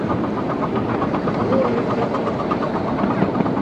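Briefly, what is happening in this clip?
A miniature steam locomotive running along a ride-on miniature railway, heard from on board, with a rapid steady beat.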